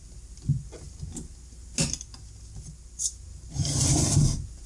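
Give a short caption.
Plastic cases of two 12 V sealed lead-acid batteries scraping and knocking as they are pressed and slid together to reassemble a UPS battery pack.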